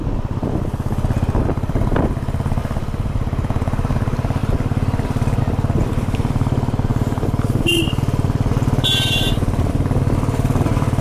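Motorcycle engine running steadily under way, with two short high-pitched tones about seven and a half and nine and a half seconds in.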